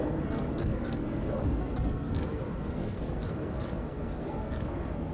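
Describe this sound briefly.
Press photographers' camera shutters clicking repeatedly in irregular bursts.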